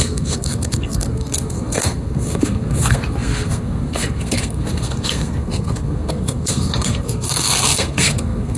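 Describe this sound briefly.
Paper and sticker sheets handled by hand.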